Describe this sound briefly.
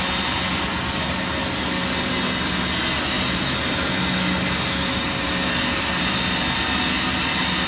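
Steady whir of electric pedestal fans running together with a Roomba robot vacuum's motors as it drives about, with a low hum that comes and goes.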